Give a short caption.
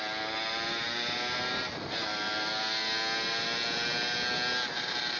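Motorcycle engine under way.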